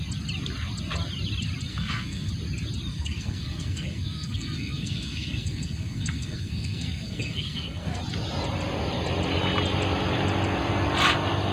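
Outdoor ambience with a steady low rumble and faint, scattered bird chirps. About eight seconds in, an engine hum fades in and grows louder.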